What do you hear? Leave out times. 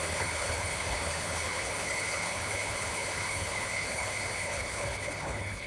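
Electric kettle heating water: a steady rushing hiss.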